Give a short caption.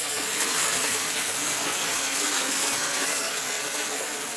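Upright vacuum cleaner running on carpet and sucking up confetti and glitter.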